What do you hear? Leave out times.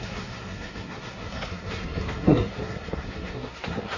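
Passenger coaches of a steam-hauled train rolling past, their wheels clicking over the rail joints.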